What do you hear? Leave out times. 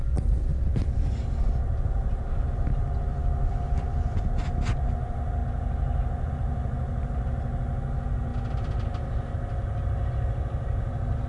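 Steady low rumble and hum of a ship's machinery, heard from inside a cabin, with a few light knocks.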